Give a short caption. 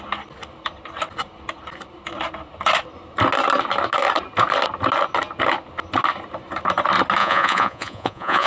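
Hard plastic clicking, clacking and rattling from toy vending machines being worked by hand: plastic coins, buttons and small plastic drink cans and bottles knocking and dropping.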